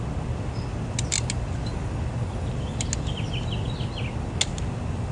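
Sharp clicks and clinks, a few seconds apart, over a steady low hum, with a brief run of high chirps about three seconds in.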